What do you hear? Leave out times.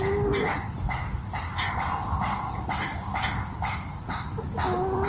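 Hens calling.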